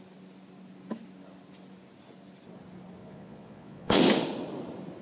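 A charge of hydroxy (HHO) gas in a plastic water bottle igniting with one sharp bang about three and a half seconds in, its echo trailing off over about a second. The clip opens on the fading echo of an earlier bang, with a faint click a little over half a second in.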